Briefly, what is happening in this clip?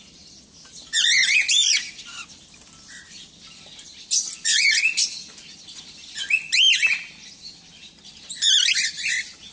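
Cockatiels chirping.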